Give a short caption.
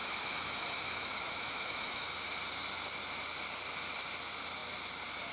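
Fagor Splendid pressure cooker's valve venting steam: a steady, high hiss that holds unbroken throughout.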